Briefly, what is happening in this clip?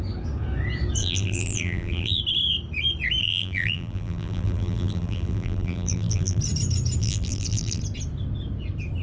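Orange-headed thrush (anis merah) singing loudly: a varied run of whistled and warbled phrases, broken several times by bursts of fast rattling notes, over a steady low rumble.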